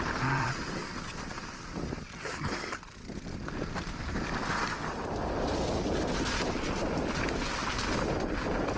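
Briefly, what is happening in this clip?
Specialized Turbo Levo electric mountain bike riding over rough trail, with scattered clicks and rattles from the tyres and frame.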